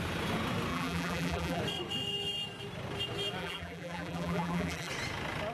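A vehicle horn sounds in two honks, about one and a half seconds in and again about three seconds in, over street chatter and traffic noise.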